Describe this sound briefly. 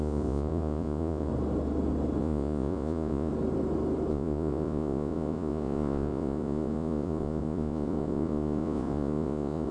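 A car driving steadily, with continuous engine and road noise and a low rumble.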